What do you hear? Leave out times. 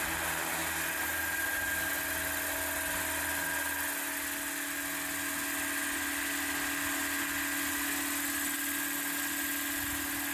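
Radio-controlled scale Bell 429 helicopter with symmetrical-airfoil main rotor blades in slow flight and hover: a steady whine over the drone of the rotor.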